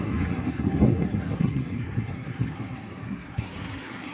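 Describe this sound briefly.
A boat's engine running steadily at idle, a low even hum.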